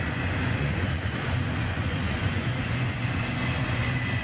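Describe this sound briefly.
Double-stack intermodal freight cars rolling past close by, a steady loud rumble of steel wheels on rail, with a faint high wheel squeal coming and going.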